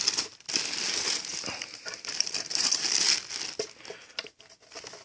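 Clear plastic bag crinkling and rustling as a canister filter is handled inside it and worked out of it. The crinkling is dense and irregular at first, then thins to a few scattered crackles over the last two seconds.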